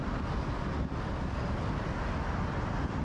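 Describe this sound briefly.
A car driving at a steady speed on a motorway: an even, unbroken rumble of tyre, engine and road noise.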